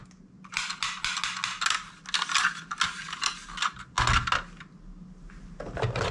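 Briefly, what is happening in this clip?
Hard plastic toy guns being handled: clusters of sharp clicks and clatters as they are picked up, worked and set down among other toys, over a faint steady low hum.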